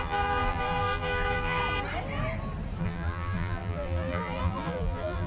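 A vehicle horn honking in a quick series of short blasts for nearly three seconds, then stopping, with crowd chatter around it.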